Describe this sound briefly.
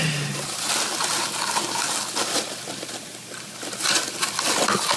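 A pet hedgehog rummaging through dry wood-shaving bedding: the shavings rustle and crunch in bursts, with scattered sharp crackles and clicks.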